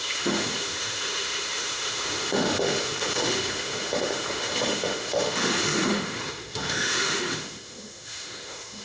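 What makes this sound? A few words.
frying food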